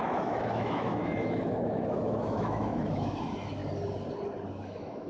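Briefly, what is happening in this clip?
Engine noise of something passing.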